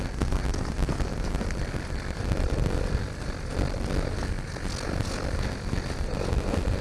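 Steady low rumble with hiss over it and faint crackling clicks, recorded by a GoPro Hero5 Black's built-in microphone: the audio fault the owner is complaining about on the new camera.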